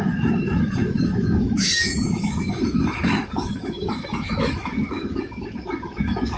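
Freight cars of a BNSF manifest train rolling past at close range: a heavy steady rumble of wheels on rail with many irregular clanks and rattles, and a brief sharp high-pitched screech about one and a half seconds in.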